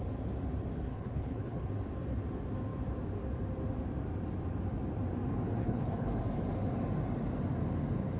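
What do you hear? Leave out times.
PDQ Razor touch-free car wash gantry working over the car, heard from inside the cabin: a steady rush of water spray and machinery over a constant hum.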